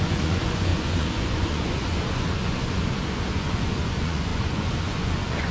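Steady rush of air with a low rumble from a conservatory's ventilation blowers feeding large sheet-metal ducts.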